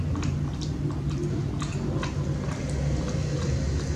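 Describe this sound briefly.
Soft, scattered clicks and smacks of a young macaque picking at and chewing a leaf-wrapped cake, over a steady low hum.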